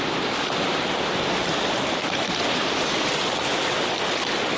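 Steady rush of river water with wind buffeting the microphone, and a few brief splashes from a hooked payara thrashing in the shallows at the shoreline.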